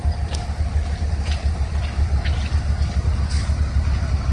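Heavy trucks' diesel engines running with a steady low rumble, with a few faint clicks about once a second.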